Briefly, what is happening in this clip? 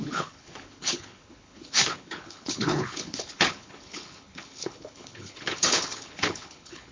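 Puppies playing on a hard tiled floor: short whimpers among scattered sharp clicks and scuffles.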